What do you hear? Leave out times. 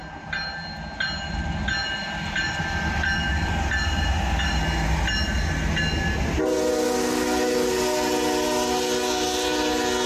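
Norfolk Southern diesel freight locomotive's horn, a chord of several notes, sounding four blasts: short, long, short.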